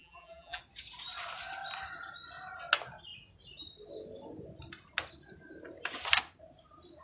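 Birds chirping in the background. A few sharp clicks, the loudest about two and a half seconds in and another short, sharp burst near the end.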